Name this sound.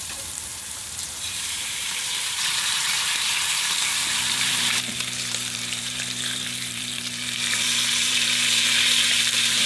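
frying bacon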